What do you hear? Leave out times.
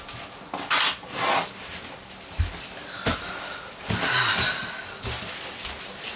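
Irregular knocks, clicks and rustles of a person moving about a room and handling things.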